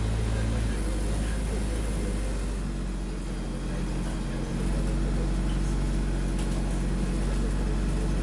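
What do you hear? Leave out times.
Ikarus 405 city bus heard from inside the passenger cabin.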